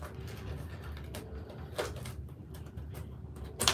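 A few brief, sharp clicks over a faint steady hum: three in all, the loudest just before the end.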